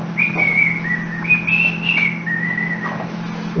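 A man whistling a short tune of several held notes that step up and down, stopping about three seconds in.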